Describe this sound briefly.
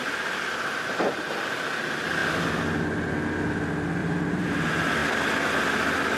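Engine of an off-road vehicle running under load as it drives up a rough gravel mountain track, heard from inside the cab. The engine note changes several times as the throttle and gearing shift.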